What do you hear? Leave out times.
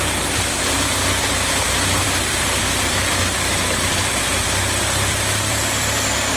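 Vermeer WC2500 tracked whole-tree chipper chipping a whole conifer tree, its engine running hard under load.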